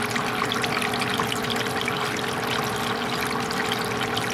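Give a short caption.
Aquarium water trickling steadily, with a steady hum underneath.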